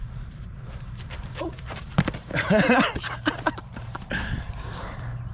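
A single sharp smack of a football caught in the hands, followed by a man's exclamation and laughter, over a low steady hum.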